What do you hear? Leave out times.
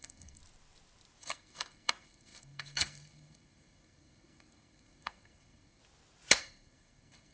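A thin metal spatula prying and scraping at a rusted die-cast model car body.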